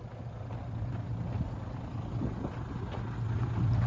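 Mitsubishi Fuso Fighter's 6D17 inline-six diesel engine idling steadily, growing louder near the end.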